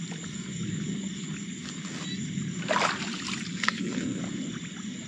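Shallow water sloshing as a person wades through a flooded field and works a set hook line, with a louder splash about three seconds in. Insects chirr steadily in the background.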